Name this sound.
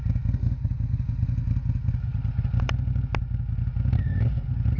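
ATV engine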